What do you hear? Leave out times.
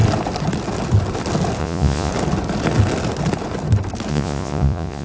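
Heavy rain pouring down in a thunderstorm, a dense steady hiss.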